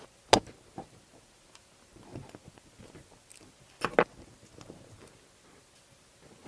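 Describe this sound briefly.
Scattered light metallic clicks and taps from small aluminium engine parts being handled and fitted: the cylinder of a miniature V-twin model engine going onto its crankcase and its small screws being set with a hex key.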